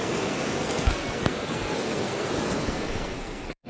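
Rushing whitewater of a rocky mountain river, a steady, loud roar. The sound cuts out for a moment near the end.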